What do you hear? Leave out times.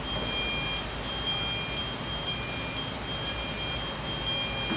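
Heavy construction machinery running steadily at a pile-driving site, a diesel-engine rumble, with a faint high beeping that repeats on and off throughout.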